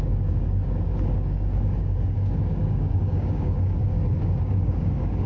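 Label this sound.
car interior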